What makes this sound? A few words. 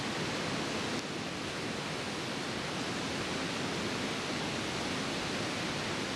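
river water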